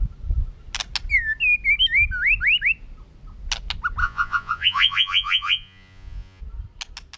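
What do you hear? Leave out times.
White-rumped shama singing in several bursts of rapid, repeated whistled notes and quick sweeps, with pauses between phrases. Sharp clicks and low thumps are heard throughout.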